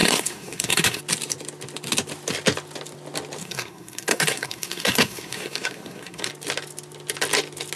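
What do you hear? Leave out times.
Cardboard parcel being opened by hand: scissors working at the packing tape.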